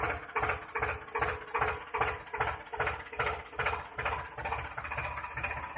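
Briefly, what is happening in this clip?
Tractor diesel engine chugging.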